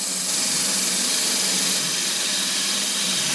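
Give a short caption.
Wood lathe running while a hand-held turning tool cuts the inside of a thin-walled wooden goblet, a steady scraping noise.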